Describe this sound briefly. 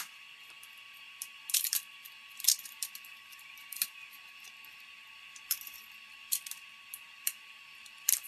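Sharp little plastic clicks and snaps, about nine of them at irregular intervals, as printed support material is picked and broken off a freshly 3D-printed PLA part, over a faint steady hum.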